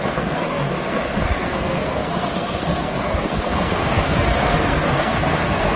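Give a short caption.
Small mountain-stream cascade splashing over rock ledges into a shallow pool.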